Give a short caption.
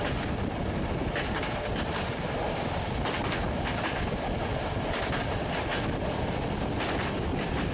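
Passenger train running steadily along the line, heard from an open carriage window: a continuous rumble of wheels on rails with frequent irregular clicks over the track.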